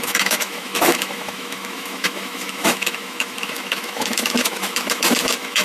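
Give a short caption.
Irregular small clicks and taps as a hand screwdriver drives M3 self-tapping pan-head screws into a plastic mount.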